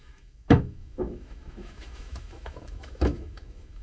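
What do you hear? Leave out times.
A wooden cabinet door and a minibar fridge door being opened by hand, giving a few sharp knocks and clicks.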